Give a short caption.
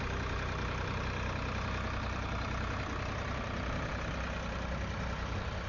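Ford 3000's 2.9-litre three-cylinder diesel tractor engine running steadily.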